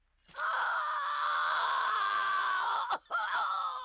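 A person's long, loud scream starting about half a second in and breaking off just after three seconds, then a second cry that falls in pitch near the end.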